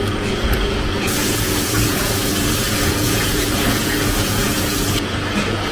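Water running from a tap into a sink for about four seconds, starting about a second in and shutting off near the end, over a steady low hum.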